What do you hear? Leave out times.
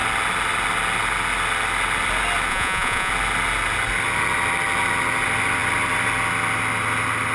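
Paramotor engine and propeller running steadily in flight, its note shifting a few times as the throttle is eased and opened.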